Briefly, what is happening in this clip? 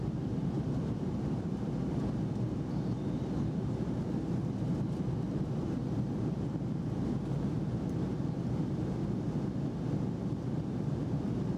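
Steady cabin roar of an Airbus A300B4-600 in flight, engine and airflow noise heard from a window seat over the wing.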